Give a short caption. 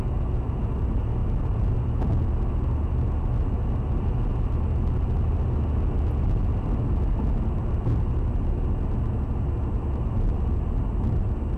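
Steady low road noise of a car cruising on a highway, heard from inside the cabin, with a few faint ticks.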